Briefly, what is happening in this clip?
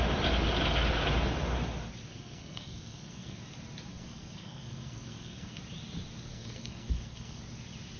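Woodland ambience.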